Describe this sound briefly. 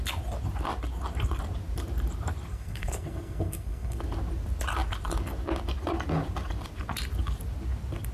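Close-miked eating sounds: biting and chewing on chicken feet, with irregular crunches and wet mouth clicks, over a steady low hum.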